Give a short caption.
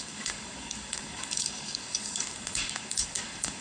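Small clicks and scrapes of hard plastic Bandai MG Nu Gundam Ver.Ka kit parts being handled and pressed together by hand.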